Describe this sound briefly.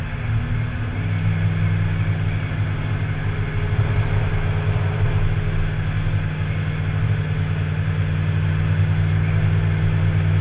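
Tow vehicle's engine running steadily while driving with a boat in tow.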